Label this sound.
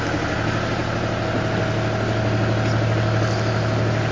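boat engine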